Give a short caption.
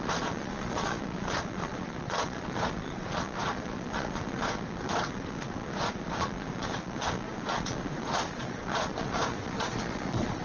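New stickerless plastic megaminx, a Yuxin Little Magic, being turned quickly during a speedsolve.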